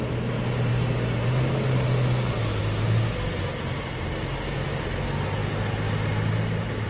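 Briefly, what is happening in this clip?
John Deere 310SK backhoe loader's diesel engine running steadily as the machine drives and turns.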